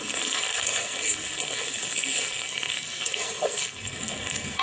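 Sliced onions sizzling in hot oil in a metal kadai as a metal spatula stirs them, with one sharp clink of the spatula against the pan about four and a half seconds in.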